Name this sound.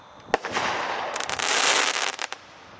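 fireworks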